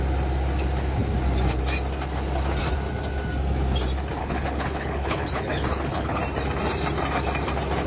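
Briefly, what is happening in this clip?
Diesel engine of a Komatsu D31P crawler bulldozer running steadily under load, with frequent short metallic clanks and knocks throughout.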